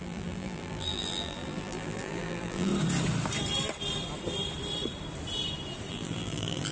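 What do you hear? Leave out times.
Steady street traffic rumble.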